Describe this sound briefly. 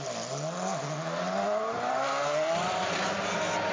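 An IndyCar's Honda V8 racing engine running at a steady idle in pit lane, starting abruptly at the opening.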